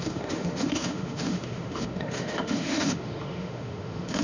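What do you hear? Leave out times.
Pieces of lump charcoal being moved and stacked by hand in a kamado grill's ceramic firebox: irregular scraping and rubbing with scattered short clinks as the chunks knock together.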